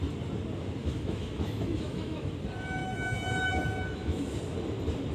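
Indian Railways passenger coaches rolling slowly along a platform, with a steady low rumble and wheel clatter. A train horn sounds once, steadily for about a second and a half, about two and a half seconds in.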